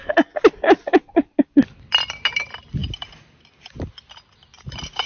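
Glass bottles clinking: a quick run of about ten sharp clinks in the first two seconds, then a few scattered clinks and dull knocks.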